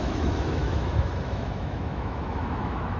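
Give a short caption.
Airbus A319-131 jet airliner on final approach, its IAE V2500 turbofan engines passing low overhead.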